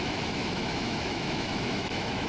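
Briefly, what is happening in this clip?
Steady rush of a large waterfall and a river in flood: a constant, even roar of water.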